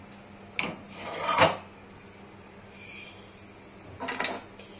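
Wooden spatula scraping roasted besan mixture across a metal kadhai. There are two scrapes: one about a second in that builds to a loud finish, and a shorter one a little after four seconds.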